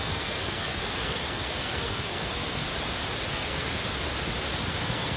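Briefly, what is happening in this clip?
Cameron Falls' steady roar of falling water, with the creek rushing over rocks below it, even and unbroken throughout.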